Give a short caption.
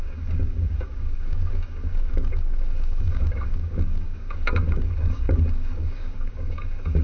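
Wind buffeting the microphone aboard a small sailboat, a heavy low rumble that rises and falls, over water washing against the hull, with a few short knocks.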